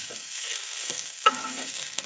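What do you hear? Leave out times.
Green chillies sizzling in hot oil in a frying pan while a wooden spatula scrapes and knocks against the pan, lifting them out.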